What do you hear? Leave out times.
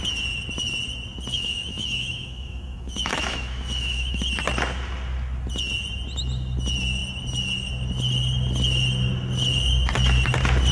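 A 200-shot Xccelerator Category 2 combination roman candle firing.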